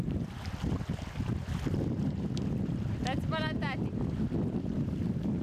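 Wind buffeting the microphone: a loud, steady low rumble. About three seconds in, a brief high-pitched call sounds over it.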